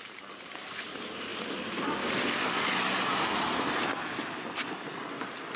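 A vehicle passing by: a swell of road noise that builds, is loudest about one and a half to three and a half seconds in, then fades.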